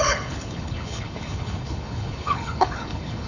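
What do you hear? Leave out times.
Roosters crowing again and again.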